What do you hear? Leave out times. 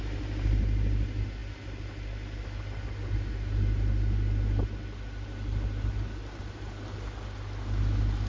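Small water taxi under way, its engine running with a steady low rumble that swells louder several times.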